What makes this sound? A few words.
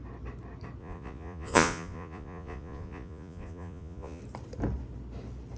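dog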